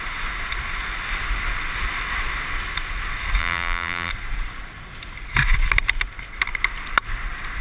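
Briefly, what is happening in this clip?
Mountain bike riding fast over a wooden boardwalk and dirt trail.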